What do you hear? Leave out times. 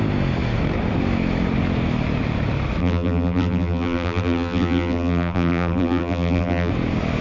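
Dirt bike engine being ridden around a motocross track, its pitch climbing and dropping again and again as it revs up and shifts or backs off.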